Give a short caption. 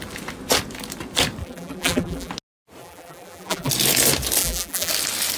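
Slime handled by hand.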